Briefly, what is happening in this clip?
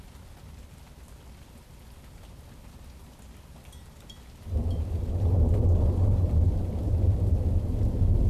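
Thunder.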